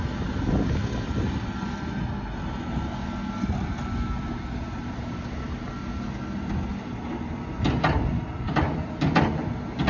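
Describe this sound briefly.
Farm loader and tractor diesel engines running steadily, with sharp metallic clanks.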